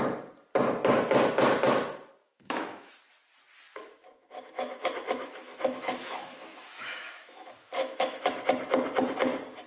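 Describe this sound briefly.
Steel hand chisel cutting and scraping a broken wooden edge back to square, in quick rasping strokes.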